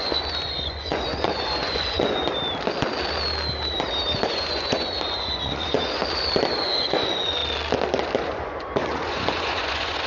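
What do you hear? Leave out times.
Fireworks display: a dense run of sharp bangs and bursts.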